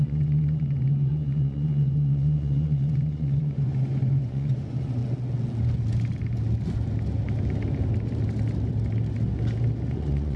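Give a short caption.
Cabin noise of a turboprop airliner landing.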